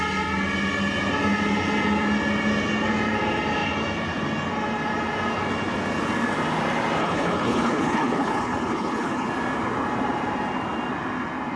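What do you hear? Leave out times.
German fire engines' two-tone sirens (Martinshorn) sounding their alternating high-low pattern, several overlapping, over truck engine and road noise as the vehicles pass.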